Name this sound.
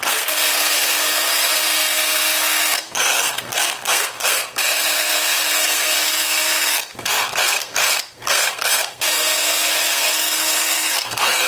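cordless drill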